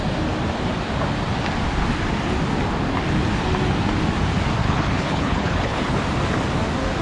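Wind rushing on the microphone over the steady wash of ocean surf: an even, unbroken noise.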